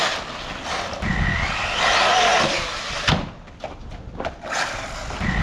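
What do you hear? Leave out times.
Arrma Typhon 6S RC buggy's brushless motor whining up in pitch in repeated bursts of hard acceleration, with the rush of its tires over the dirt.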